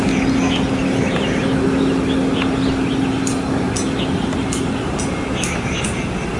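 Outdoor harbour-side ambience: a steady low hum over a dull rumble, with short high bird chirps scattered through and one sharper chirp near the end.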